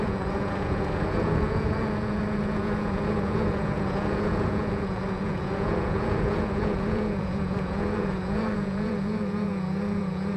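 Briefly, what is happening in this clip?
Quadcopter's electric motors and propellers whirring steadily, heard from the onboard camera, a constant hum whose pitch wavers slightly.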